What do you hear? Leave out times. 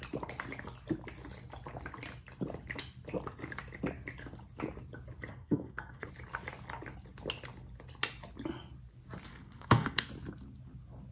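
Drinking from a disposable plastic water bottle.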